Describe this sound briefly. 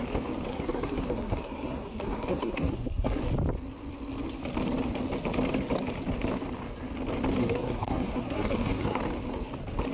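Mountain bike riding fast down a downhill trail: a steady, rough rattle of tyres and bike over the dirt and rocks, broken by a few brief dips.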